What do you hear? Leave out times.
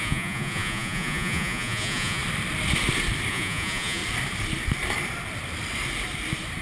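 Skis sliding and carving down an indoor ski slope's snow, a continuous scraping rush with wind buffeting the microphone.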